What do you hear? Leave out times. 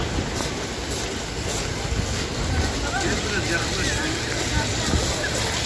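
Outdoor ambience of a seaside promenade: faint, indistinct voices of people nearby over a steady background.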